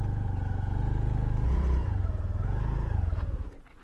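Scooter engine running as the scooter slows and pulls over, its note falling. The engine then cuts off about three and a half seconds in.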